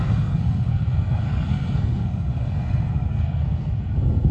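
Airplane engines of a low-flying aircraft, a loud steady rumble with a fainter whine above it.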